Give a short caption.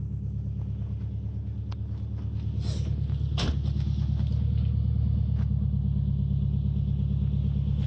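Subaru EJ205 turbocharged flat-four running at a steady idle, its rod bearings freshly replaced, with a few sharp knocks from handling.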